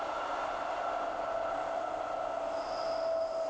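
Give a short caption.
Electric suburban train running, heard from inside the carriage.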